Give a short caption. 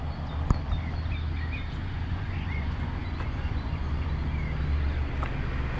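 Outdoor street ambience: a steady low rumble with small birds chirping over it and a few sharp clicks.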